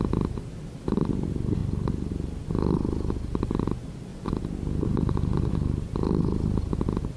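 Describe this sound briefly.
Domestic cat purring close up in a slow, even rhythm.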